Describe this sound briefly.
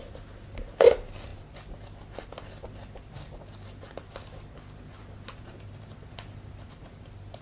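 Hands handling a paperback manga volume.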